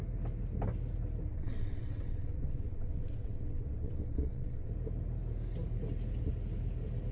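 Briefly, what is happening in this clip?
Van driving slowly over a rough grass track, heard from inside the cabin: a steady low engine and road rumble, with a few short knocks now and then.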